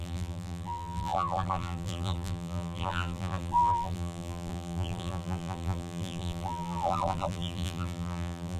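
Newly hatched turkey poults give short high peeps, while a lower clucking call, a held note breaking into a quick stutter, sounds three times from an adult fowl.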